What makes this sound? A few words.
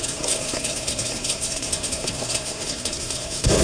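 balloon burner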